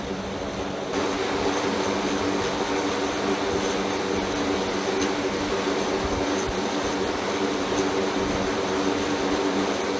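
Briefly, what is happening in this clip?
MC-130J Commando II turboprop engines running steadily, heard from the cargo hold: a continuous drone with several steady tones over a rushing hiss.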